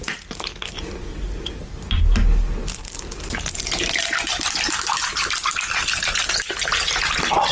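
Crackling clicks of a large plastic water bottle being handled and opened, a knock about two and a half seconds in, then water pouring from the bottle into a plastic cup of ice, growing louder towards the end.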